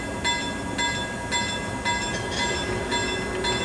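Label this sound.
crossing bell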